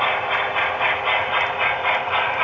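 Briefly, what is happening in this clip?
H0 scale model freight train rolling past: its metal wheels click rapidly and evenly over the rail joints.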